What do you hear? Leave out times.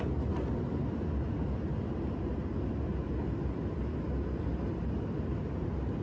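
A lift running with a steady electrical hum.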